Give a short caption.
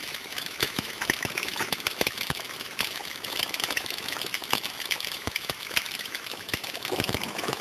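Footsteps crunching and scuffing over the stony tunnel floor, with scattered crackling clicks throughout.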